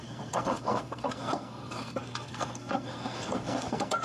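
Irregular metal clinks and knocks as a replacement starter motor is worked up into its mounting position against the engine, over a steady low hum.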